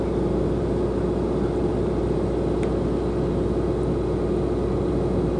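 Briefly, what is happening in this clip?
A steady, unchanging machine drone with a constant hum.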